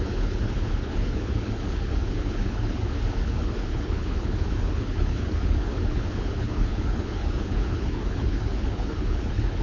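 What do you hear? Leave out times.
Boat motor running steadily underway, a continuous low rumble with a fainter hiss above it.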